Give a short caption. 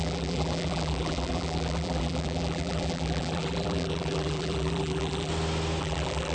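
Single-engine light airplane's piston engine and propeller running at takeoff power during lift-off and climb-out, heard inside the cabin as a loud, steady drone.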